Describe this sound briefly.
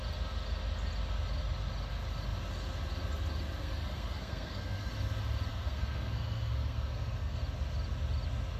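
Diesel freight train approaching from a distance: a low, steady rumble with a faint engine drone above it.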